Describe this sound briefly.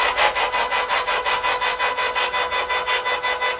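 Spirit box radio sweeping rapidly through stations.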